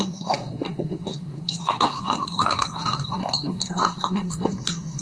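A person chewing and biting chocolate-coated food close to the microphone: irregular wet mouth clicks and small crunches, over a steady low hum.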